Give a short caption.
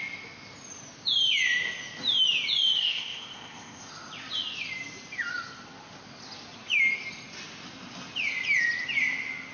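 Birdsong.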